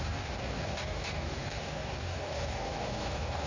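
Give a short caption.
Large bergedil patties deep-frying in a wok of hot oil: a constant sizzle with scattered sharp crackles and pops, over a steady low rumble.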